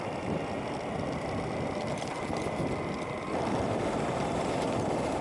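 Steady vehicle running and road noise while moving along a street in traffic, a little louder about three and a half seconds in.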